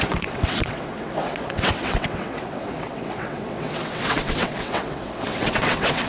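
Scattered soft clicks and rustles of hands fiddling with cloth and small objects close to a clip-on microphone, in a few short clusters with a quieter stretch in the middle.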